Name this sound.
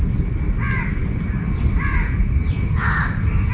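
bird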